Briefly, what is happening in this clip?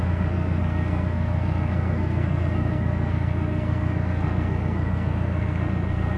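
Narrowboat's inboard diesel engine running steadily at low revs, a constant low throb with no change in speed.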